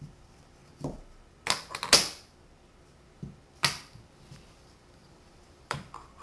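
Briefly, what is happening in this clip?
Tegu magnetic wooden blocks snapping together and being set on a table.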